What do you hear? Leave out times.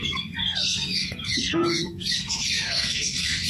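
A flock of small birds chirping and chattering, many short falling calls overlapping without a break.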